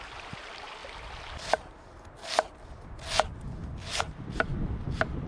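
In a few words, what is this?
knife chopping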